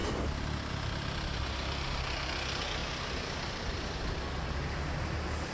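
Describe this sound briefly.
A pickup truck driving slowly past.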